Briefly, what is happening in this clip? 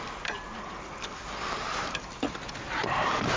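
Water splashing and sloshing in irregular bursts, with a few sharp knocks in between, as a hooked wild carp thrashes at the surface while it is played in.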